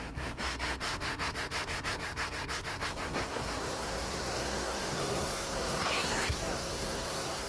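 Carpet extractor's upholstery nozzle sucking water out of a wet mattress: a loud steady suction hiss that surges briefly about six seconds in and stops just before the end. Before it, for about three seconds, comes a quick run of short hissing strokes, about six a second.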